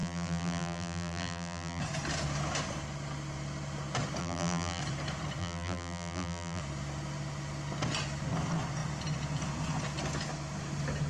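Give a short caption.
CAT 305.5E2 mini excavator's diesel engine running steadily while the machine digs, with scattered knocks and scrapes as the bucket cuts into the dirt bank.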